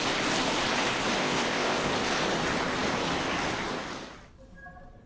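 Audience applause in a theatre for about five seconds, dying away near the end, followed by a few faint held notes from the Chinese orchestra.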